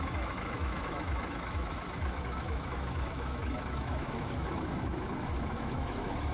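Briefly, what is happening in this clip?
Engine of a 1966-built bonnet bus running as the bus pulls across the forecourt, passes and drives away, with a low rumble throughout.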